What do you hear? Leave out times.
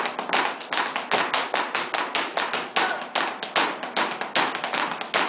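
Flamenco footwork (zapateado): rapid, rhythmic heel and toe strikes of dance shoes on a wooden floor, mixed with hand claps.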